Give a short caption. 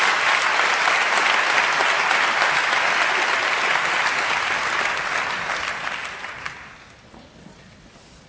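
Concert-hall audience applauding.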